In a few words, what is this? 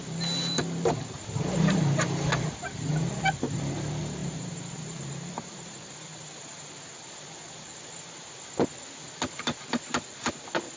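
cordless drill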